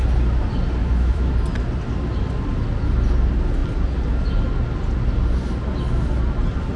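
Outdoor city street ambience: a steady low rumble with faint short high chirps now and then.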